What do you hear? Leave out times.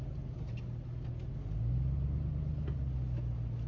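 A 2008 Chevrolet Silverado 2500HD's 6.0-litre gas V8 running as heard inside the cab while the truck plows snow.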